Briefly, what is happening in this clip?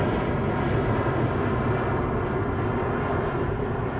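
Airbus A330-200 twin-engine jet airliner at take-off power climbing away.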